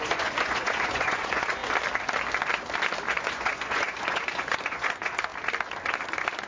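Crowd applauding: many hands clapping at once in a dense, steady patter.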